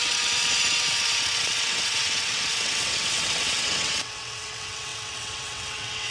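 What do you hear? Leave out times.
High-speed rotary cutting tool running steadily with a high whine while cutting the accelerator-cable bracket.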